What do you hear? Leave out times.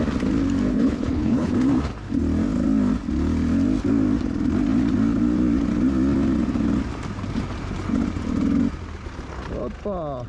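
Enduro motorcycle engine running at low revs, the throttle worked on and off so the pitch keeps wavering as the bike climbs slowly.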